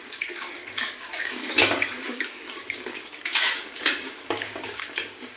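Pani puri (gupchup) being eaten by hand: fingers dipping the hollow puris into a steel bowl of spiced water, with irregular wet splashes, crunches and slurps.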